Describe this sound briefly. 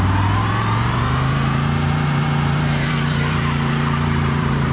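A 1995 Chevrolet K1500 pickup's engine revs up and holds high during a burnout.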